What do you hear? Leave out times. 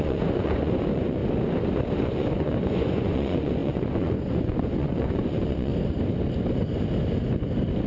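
Close-up sound of a 350cc single-cylinder four-stroke enduro motorcycle ridden hard over rough dirt, its engine revving up and dropping back again and again, with a heavy rush of wind and ground noise on the microphone.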